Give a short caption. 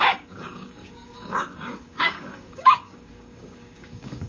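Young European basset hound puppies barking during play: an irregular string of short, sharp puppy barks, some coming in quick pairs.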